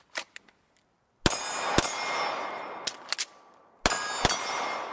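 A 9mm Taurus G3 TORO pistol fired twice, and then twice more a couple of seconds later. Each pair of shots is about half a second apart, and every shot is followed by a long ringing decay. A few light clicks come first, as the pistol is drawn from its holster.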